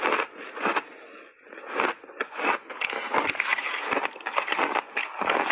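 Shaved ice crunching between the teeth as a big mouthful is chewed: separate crunches at first, a short lull about one and a half seconds in, then dense, continuous crunching.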